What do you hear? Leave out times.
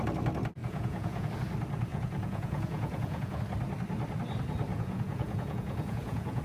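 Small steam launch engine running steadily with a rapid, even mechanical clatter.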